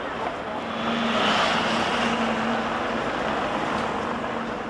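Street traffic passing close: a small van and an articulated electric trolleybus go by. The noise swells about a second in, over a steady low hum.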